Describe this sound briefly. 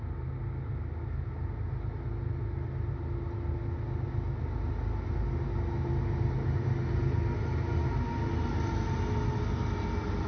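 Freight train approaching and passing.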